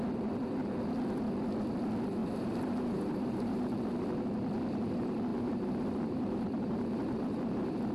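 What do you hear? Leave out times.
Heavy rain falling hard and without let-up, a loud, dense, even wash of noise that is heaviest in the low end.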